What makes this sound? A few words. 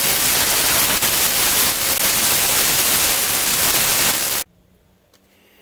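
file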